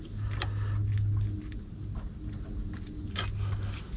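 Wrenches on a metal gas-line flare fitting being tightened: one sharp metallic click at the start, then a few faint clicks, over a low steady hum.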